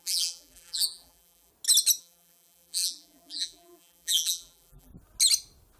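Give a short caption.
Rosy-faced lovebirds giving loud, short, shrill chirps one at a time.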